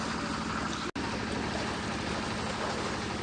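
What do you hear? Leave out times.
Steady low hum of an engine running without change.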